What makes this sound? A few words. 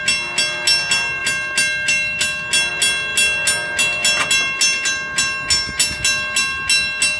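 train horn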